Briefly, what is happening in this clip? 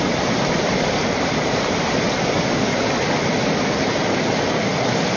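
Steady rushing of a shallow stream flowing over rocks.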